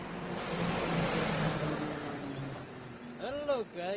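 A motor vehicle passing on the road: engine and tyre noise rises and then fades over about three seconds. A voice speaks briefly near the end.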